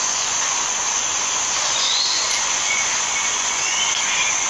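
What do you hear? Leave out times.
Amazon rainforest ambience: a steady high-pitched insect chorus with scattered bird calls over it. The calls are short rising chirps and a few held whistles.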